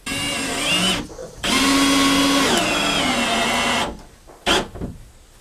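Cordless drill driving screws into wood in two runs: a short one, then a longer one whose whine drops in pitch partway through. A single sharp click follows near the end.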